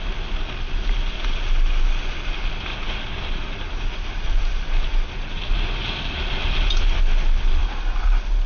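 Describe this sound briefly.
Wind buffeting the microphone of a helmet-mounted camera on a mountain bike riding downhill, with the tyres running over a dirt trail.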